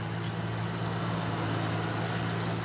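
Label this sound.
combine harvester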